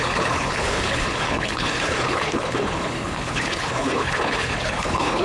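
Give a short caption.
Small waves lapping and washing against a rocky shoreline.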